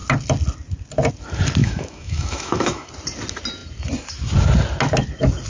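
Keys clinking and a key being tried in the door lock of a BMW E30, a run of small irregular clicks and scrapes with low knocks from handling.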